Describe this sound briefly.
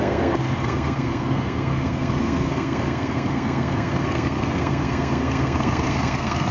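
Diesel train engines. First a first-generation Class 101 diesel multiple unit idling steadily.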